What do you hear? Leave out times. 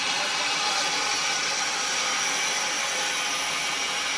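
Steam locomotive letting steam out of its open cylinder drain cocks at wheel level.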